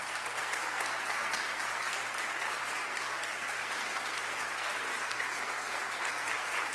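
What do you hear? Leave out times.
Audience applauding steadily.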